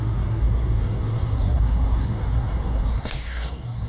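Small birds chirping in short arching calls over a low steady rumble of wind on the microphone, with one sharp snap about three seconds in.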